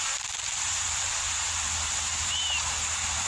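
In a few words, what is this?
bird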